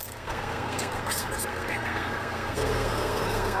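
Car engine running at idle, its low hum growing louder about three quarters of the way in, with a few hand claps in the first half.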